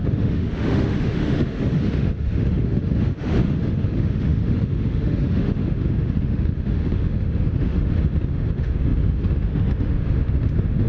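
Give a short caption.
Wind buffeting the microphone of a camera on a Honda NC750X motorcycle riding at speed, a steady low rumble with the bike's engine and tyre noise underneath.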